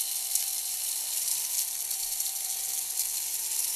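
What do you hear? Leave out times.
Homemade mini vacuum cleaner built from a small 12 V DC computer-fan blower, running steadily with a quiet motor whine and rushing air at the nozzle as it sucks up crumbs. Scattered light ticks come from particles being drawn into the fan.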